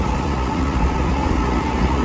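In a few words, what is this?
diesel locomotive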